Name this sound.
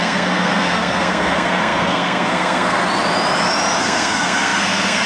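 jet engine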